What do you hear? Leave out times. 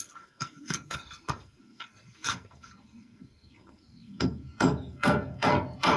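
Hammer driving nails into wooden barn boards.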